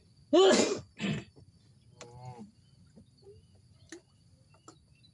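A man's voice shouting "hus", the Indonesian shooing call, once about half a second in, followed by a shorter, breathier call. A brief pitched call comes near two and a half seconds in, and a few faint clicks follow.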